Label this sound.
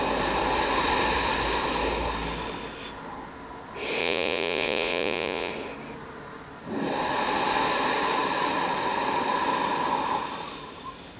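breathing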